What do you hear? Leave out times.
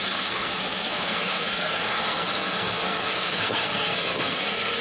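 Steam locomotives hissing steam, the hiss growing steadily louder as the engine draws alongside another steam locomotive.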